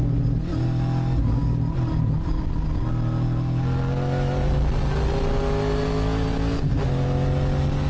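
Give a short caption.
Trans Am TA2 race car's V8 engine heard from inside the cockpit.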